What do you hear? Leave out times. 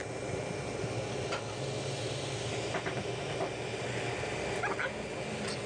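Clicks and knocks of a cider bottle and glass being handled.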